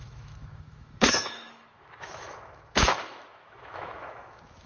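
Winchester 101 over/under 12 gauge shotgun firing 00 buckshot: two loud shots, one from each barrel, a little under two seconds apart, each trailing off in a short echo.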